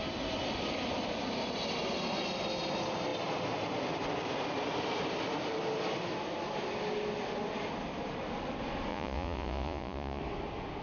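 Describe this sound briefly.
Boeing 777 twin-engine airliner coming in low to land, its jet engines swelling to a loud rumble with a whining fan tone that slides lower in pitch as it passes.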